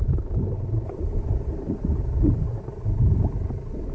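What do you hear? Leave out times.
Muffled underwater water noise picked up by a submerged camera.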